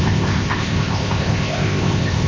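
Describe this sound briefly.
A steady low machine hum, with faint wet squishing and small clicks from gloved hands handling a poodle giving birth.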